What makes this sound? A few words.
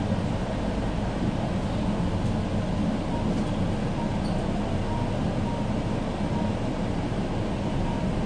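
subway train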